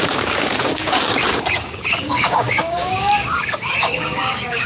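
A flock of Muscovy ducks crowding in for feed, giving many short, thin squeaky calls that rise and fall, over shuffling and rustling.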